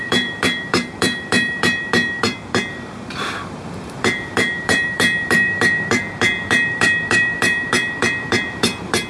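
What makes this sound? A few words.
hammer on anvil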